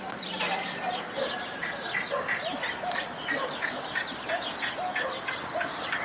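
Hoofbeats of a young Andalusian (PRE) stallion moving loose on wet, slippery sand, as irregular soft strikes, with birds chirping throughout.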